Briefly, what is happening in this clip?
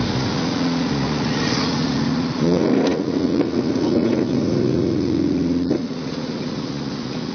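Audi S5 with an aftermarket exhaust accelerating hard, heard from inside a neighbouring car: a steady engine drone.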